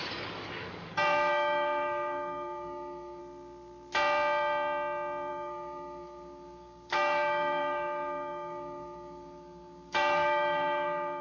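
A large bell tolling slowly, four strokes about three seconds apart, each ringing and dying away before the next.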